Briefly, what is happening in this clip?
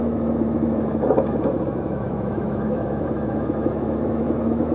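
Motorcycle engine running under way, with a steady low hum and pitch glides up and down as the revs change, over wind and road noise on the bike-mounted microphone.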